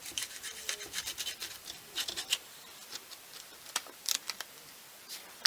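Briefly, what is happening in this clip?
Paper masking tape being cut with a snap-off utility knife and pressed and smoothed down by hand.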